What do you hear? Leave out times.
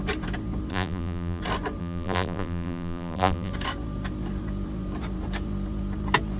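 Socket ratchet clicking as it tightens a nut on a battery cable connection.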